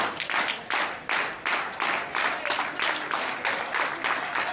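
Wrestling crowd clapping in unison, a steady beat of about three claps a second.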